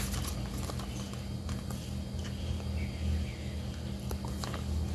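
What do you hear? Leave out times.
Glossy paper brochure pages being handled and turned, with a few brief rustles and flicks.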